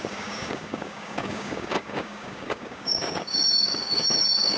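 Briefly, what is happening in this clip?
Traffic and bus noise heard from the open top deck of a sightseeing bus.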